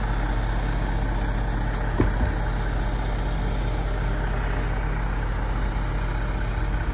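Concrete pump truck's engine running steadily, a low even drone, with a faint knock about two seconds in.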